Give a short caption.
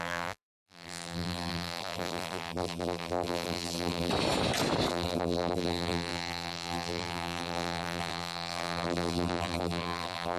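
Skateboard wheels rolling on concrete, with several sharp clacks of boards.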